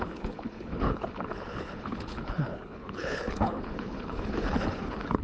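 Mountain bike riding down a rocky trail: tyres rolling over rock and gravel with a steady stream of knocks and rattles from the bike over the bumps, and wind on the microphone.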